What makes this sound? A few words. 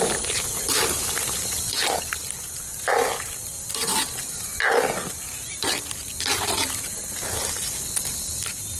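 boiling stew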